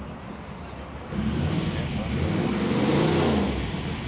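A car engine revving up about a second in, growing louder and then easing off near the end.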